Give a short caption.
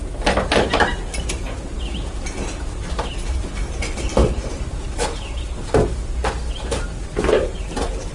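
Horse being led into a barn: scattered sharp hoof clops on the hard floor and light metallic clinks, over a steady low rumble.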